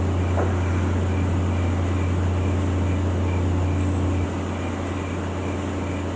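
A steady low hum under faint noise, with a faint high pip repeating about twice a second. It drops in level about four and a half seconds in.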